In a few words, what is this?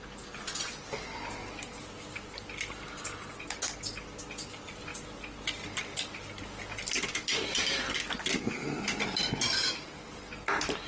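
metal parts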